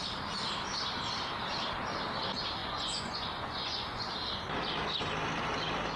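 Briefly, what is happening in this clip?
Small birds chirping repeatedly over steady outdoor background noise.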